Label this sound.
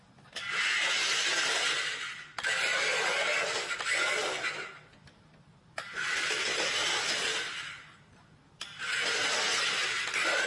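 toy car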